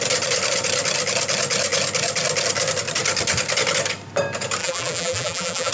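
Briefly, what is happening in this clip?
Wire whisk beating fast against the sides of a glass bowl, whisking clarified butter into egg yolks to emulsify a hollandaise sauce. The whisking breaks off briefly a few times.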